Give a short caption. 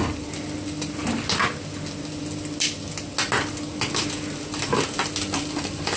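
Egg-dipped ham and cheese French toast frying in olive oil in a non-stick pan, sizzling, with repeated sharp clicks and clacks of metal tongs against the pan as the pieces are turned and lifted.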